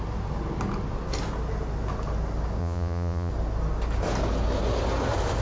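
Steady low hum of a SEPTA Silverliner IV railcar stopped at a station, with a few sharp clicks. About three and a half seconds in, the side door opens with a sudden rush of noise, and the platform's sounds come in louder after it.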